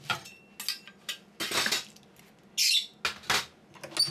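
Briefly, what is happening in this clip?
Wooden cam clamps being loosened and lifted off a guitar top and set down: a string of irregular clicks, knocks and clattering, with a few squeaks.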